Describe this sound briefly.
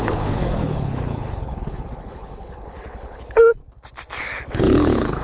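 Honda CG Titan 160 single-cylinder four-stroke engine running through an open, gutted tin ("de lata") exhaust with the air filter removed, its revs falling off the throttle while riding.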